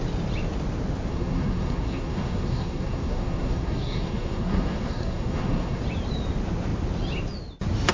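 Steady outdoor background noise with faint, short bird chirps scattered throughout. Near the end the sound drops out briefly, then a few sharp clicks follow.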